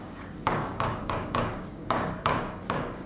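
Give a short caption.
Pen writing on a board.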